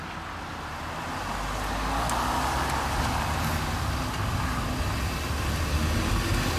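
Car engine and tyre noise heard from inside the cabin: a steady low rumble that grows louder about a second in as the car gathers speed.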